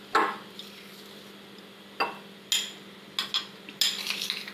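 Metal spoon clinking and scraping against ceramic and glass bowls as mashed boiled potato is scooped from one bowl into the other. A series of sharp clinks, spaced out at first and coming closer together near the end.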